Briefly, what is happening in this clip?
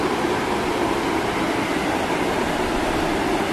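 Steady rush of flowing water from a stream or small waterfall, an even hiss with no breaks.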